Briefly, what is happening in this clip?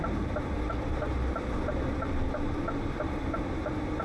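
Scania S520's V8 diesel engine running in the cab at low road speed, its hum rising and falling.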